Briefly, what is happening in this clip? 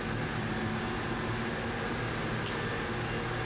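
Steady machine-shop hum: a constant low electrical or motor drone with an even air-like hiss over it, with no starts or stops.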